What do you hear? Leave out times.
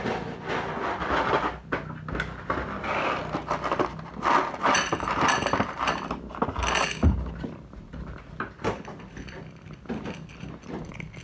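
Cats eating from a plate, wet chewing and lapping sounds in irregular clicky bursts, with purring.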